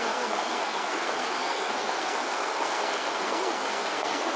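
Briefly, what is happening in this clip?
Shallow rocky river flowing: a steady rush of water over stones.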